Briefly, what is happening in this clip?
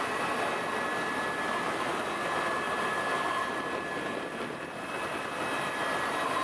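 Eurocopter EC130 tour helicopter in flight, heard from inside the cabin.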